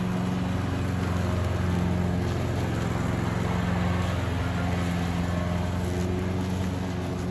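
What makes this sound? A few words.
riding mower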